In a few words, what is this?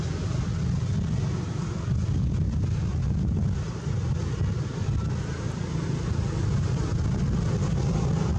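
rumble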